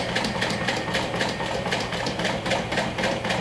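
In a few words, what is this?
sewing machine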